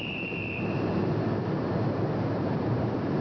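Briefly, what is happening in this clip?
Steel mill furnace noise: a loud, steady industrial rush.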